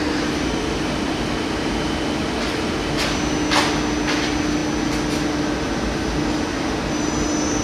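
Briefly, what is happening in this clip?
Doosan Puma 2600 CNC lathe running with a steady machine hum and a constant low tone.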